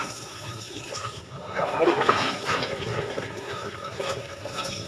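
A brush scrubbing a wooden gate, with liquid splashing; a busy run of short, quick strokes that gets louder about one and a half seconds in.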